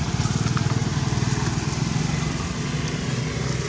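A small engine running steadily with a fast, even low pulse.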